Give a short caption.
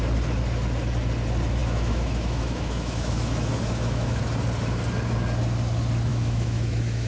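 Punni combine harvester's diesel engine and machinery running close by as it moves into the crop and cuts soybeans.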